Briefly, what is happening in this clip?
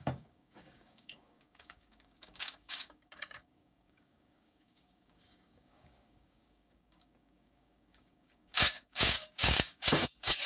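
Metal clinks and knocks of tools and engine parts being handled.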